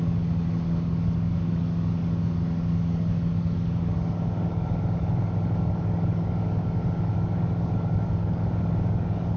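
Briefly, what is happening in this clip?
Piper PA-28's single piston engine and propeller droning steadily, heard from inside the cabin.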